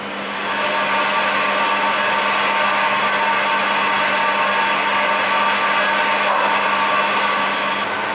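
Steady hiss of air rushing through a hyperbaric chamber's control-panel valve as the chamber is vented during staged decompression; the hiss thins out near the end. A low steady hum runs underneath.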